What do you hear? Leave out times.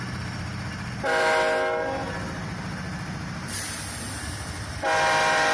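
CSX diesel freight locomotives sounding their multi-note air horn in the grade-crossing pattern: two long blasts, one short.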